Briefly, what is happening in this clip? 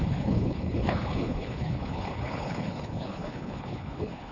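Wind rumbling on the microphone over the faint running of 1/8-scale electric RC buggies on a dirt track, with a few light clicks.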